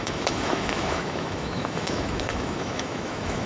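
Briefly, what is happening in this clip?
Wood campfire crackling.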